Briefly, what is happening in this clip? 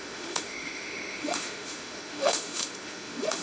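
A handler's tongue clucks to a horse.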